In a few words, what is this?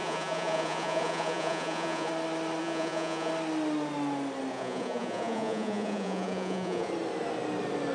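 thickness planer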